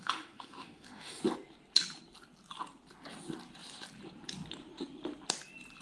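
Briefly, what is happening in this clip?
Close-miked eating sounds: a person chewing food with irregular sharp crunches and wet mouth noises.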